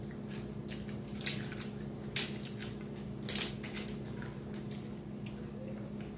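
Fingers picking apart a cooked fish on an aluminium-foil tray: faint irregular crinkles and clicks of foil and food, with a few sharper clicks, over a steady low hum.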